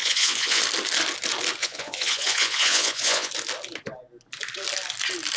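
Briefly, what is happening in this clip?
Foil-wrapped baseball card packs being handled and shifted in a stack, a loud crinkling and rustling of the foil wrappers that comes in long stretches with brief pauses.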